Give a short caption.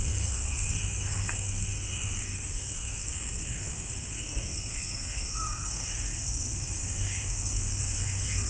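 A steady, high-pitched drone of a summer cicada chorus in the trees.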